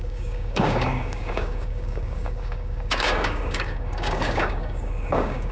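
A bicycle being loaded onto a wooden-decked utility trailer, its metal frame and wheels knocking against the trailer and the other bikes: three sharp knocks, the loudest about a second in, the others around three and five and a half seconds in. A steady low hum runs underneath.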